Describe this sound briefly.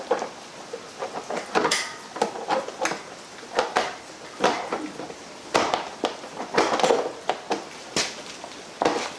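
Irregular metal clinks, taps and knocks of hand tools and parts being handled while working on a Predator 670 engine on a workbench.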